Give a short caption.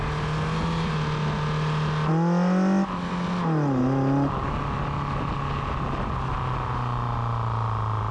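Toyota Starlet four-cylinder engine breathing through individual throttle bodies under load on the road.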